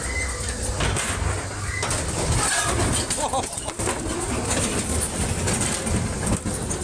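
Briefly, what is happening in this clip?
Ghost train car, a 1995 Gilbert Chadwick Jr. build, rumbling and clattering along its track with repeated knocks as it rolls out into the open, with fairground voices in the background.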